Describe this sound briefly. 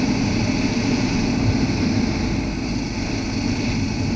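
Yamaha XT660R's single-cylinder four-stroke engine running steadily while riding along a gravel road.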